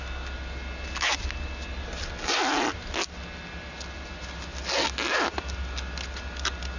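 A coil of blue half-inch PEX tubing being pulled loose by hand, the plastic rasping and scraping against itself in four short bursts over a steady low hum.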